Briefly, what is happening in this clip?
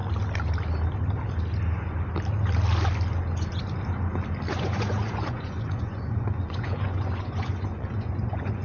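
Paddles dipping and water sloshing around a raft on floodwater, with a few splashy surges, over a steady low rumble that is the loudest thing throughout.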